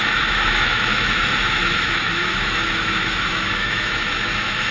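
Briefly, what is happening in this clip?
Snowmobile engine accelerating from a slow start.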